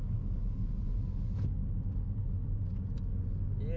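Steady low road and engine rumble inside a moving car's cabin, with two faint clicks about a second and a half and three seconds in.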